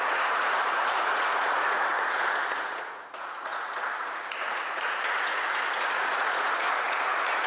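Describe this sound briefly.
Audience applauding.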